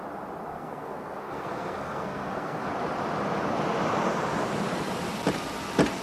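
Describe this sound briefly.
A car (a Volkswagen Passat) drives slowly up a lane.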